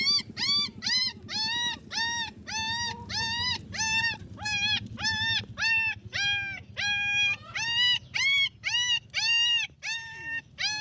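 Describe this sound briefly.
Young puppy crying.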